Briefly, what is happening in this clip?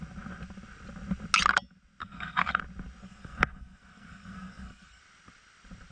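Rumbling, buffeting noise on a head-worn camera's microphone as the wearer scrambles over rock, over the trickle and splash of a small stream running down the rocks.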